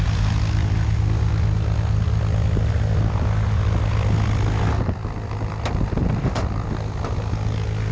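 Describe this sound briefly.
Single-engine light propeller plane running on the ground: a steady low engine drone and propeller wash.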